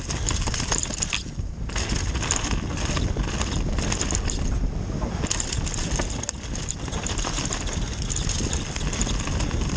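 Mountain bike ridden fast down a dirt forest trail: tyres rolling over dirt and roots with frequent rattles and knocks from the bike over bumps, under a heavy low rumble of wind buffeting the microphone.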